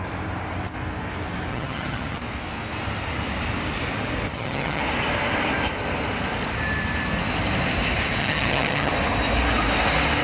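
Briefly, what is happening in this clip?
Antonov An-225 Mriya's six D-18T turbofan engines on landing approach.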